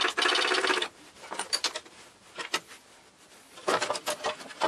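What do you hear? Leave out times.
Hand tools working the bolts of a Kohler K-series engine's sheet-metal flywheel housing: faint scrapes and clinks.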